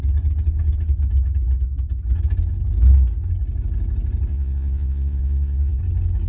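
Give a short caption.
Chevrolet Impala's engine running, a steady low rumble heard from inside the cabin.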